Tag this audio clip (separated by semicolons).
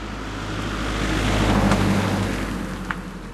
auto; car; pass; road; street